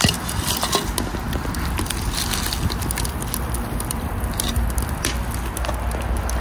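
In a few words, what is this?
knife chopping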